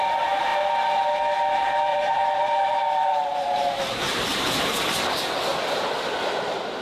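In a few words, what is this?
steam locomotive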